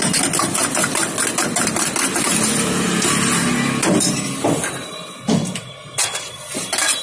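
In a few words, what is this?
spoon and pan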